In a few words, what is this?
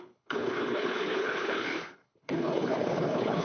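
blender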